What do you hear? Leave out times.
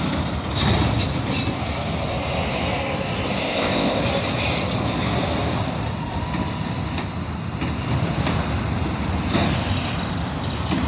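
Freight cars rolling slowly past: steady wheel-on-rail rumble with clanks and knocks from the cars.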